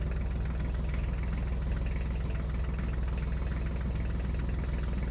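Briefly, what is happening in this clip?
Tractor engine sound running steadily at a low pitch.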